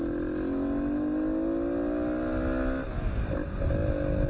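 Motorcycle engine accelerating, its pitch rising steadily, then dropping off suddenly about three seconds in, as at a gear change or when the throttle is eased, over a low rumble of wind and road noise.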